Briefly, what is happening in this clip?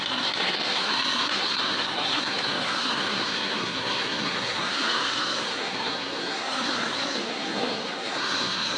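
Several model trains running on their layout's track: a steady whirring running noise of small electric motors and wheels on rail.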